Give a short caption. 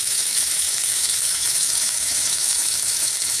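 Chicken strips sizzling steadily as they shallow-fry in ghee over medium heat, with a slotted spatula scraping the pan as the pieces are turned.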